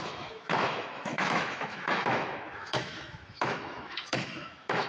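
Hammering: about eight sharp blows at a steady pace, roughly one every 0.7 seconds, each followed by a short ring.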